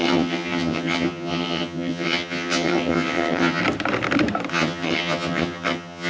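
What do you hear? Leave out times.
Stiff 6-gauge THHN wire being worked by hand into the terminals of a metal 50 amp generator inlet box: a steady run of small clicks, scrapes and rustles of wire against the box.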